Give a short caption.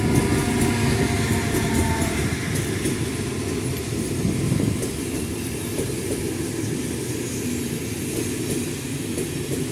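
ONCF electric locomotives and passenger coaches rolling slowly past.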